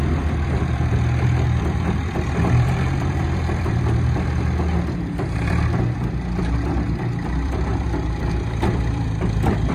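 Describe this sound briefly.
Heavy vehicle engines working hard under load as a tracked recovery vehicle and a wheeled loader move a derelict Centurion tank.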